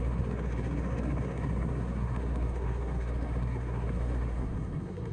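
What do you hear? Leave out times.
Ford 1700 compact tractor's three-cylinder diesel engine running steadily under way, heard from the driver's seat.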